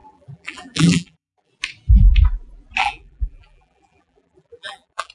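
Chalk tapping and scratching on a blackboard as a word is written, in short scattered strokes, with one louder, deeper thump about two seconds in.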